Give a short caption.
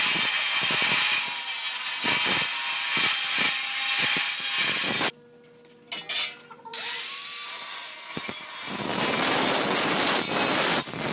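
Electric angle grinder with a thin cutting disc slicing through galvanized steel sheet: a loud, hissing grind over a steady motor whine.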